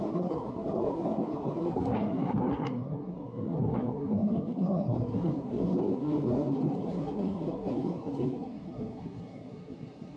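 Thunder rolling: a long, low rumble that swells about half a second in and fades near the end, with a few short sharp cracks one and a half to three and a half seconds in.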